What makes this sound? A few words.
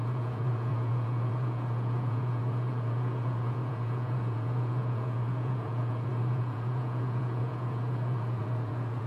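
exhaust fan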